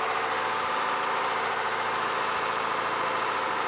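Fishing boat's engine running steadily, with a fast even pulsing.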